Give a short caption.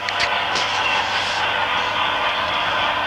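HO-scale model train running on the layout: a steady electric motor hum under a continuous rattling noise, with scattered sharp clicks.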